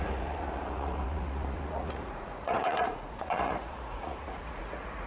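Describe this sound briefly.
Clay roof tiles clattering and knocking against each other as they are handled and set in place on the roof battens.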